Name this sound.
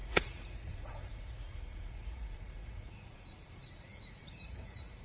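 golf club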